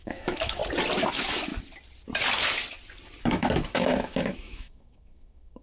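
Water poured from a plastic bucket splashing over a pile of rocks in several pours, the loudest about three and a half seconds in, cutting off abruptly about four and a half seconds in. The rocks are being wetted down.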